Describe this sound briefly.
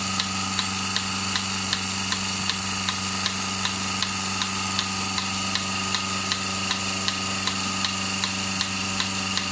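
Milking machine running while milking a cow: a steady motor hum from the vacuum pump with regular clicking from the pulsator.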